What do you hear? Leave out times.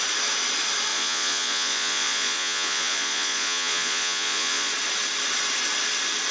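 Small electric motor running at a steady speed, a constant whine over a hiss, spinning a cork fishing float on a chopstick while sandpaper is held against the cork.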